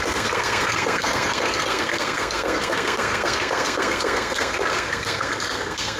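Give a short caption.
Audience applauding.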